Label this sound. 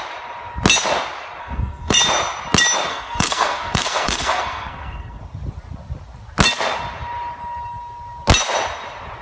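gunshot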